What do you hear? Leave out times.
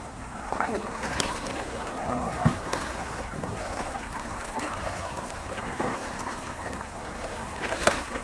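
Kayak paddle strokes splashing in a flowing creek.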